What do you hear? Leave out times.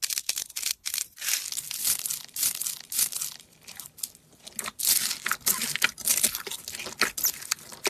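Crunchy slime being squeezed and pressed by hand, rapid crackling and popping clicks as the beads and air pockets in it are squashed.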